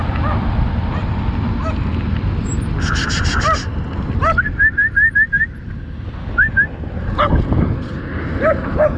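Dogs barking and yelping at a passing bicycle: a quick run of high yips in the middle, then a string of deeper barks near the end, with wind rushing on the microphone at the start.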